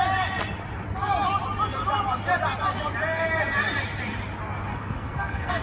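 Footballers and spectators calling out during play, their voices distant and unclear, over a steady low rumble. A single sharp knock about half a second in.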